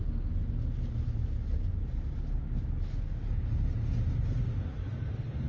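A steady low rumble with a fainter hiss above it, running without a break.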